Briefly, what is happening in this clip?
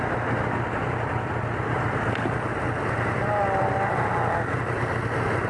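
Yamaha FZ-09's three-cylinder engine idling steadily while the motorcycle waits at a stop.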